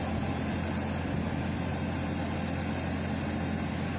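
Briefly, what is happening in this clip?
Skid steer loader's engine running steadily.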